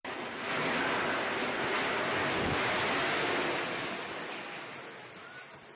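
Cyclone wind rushing loudly, a steady roar of noise that begins just after a brief dropout and fades away over the last couple of seconds.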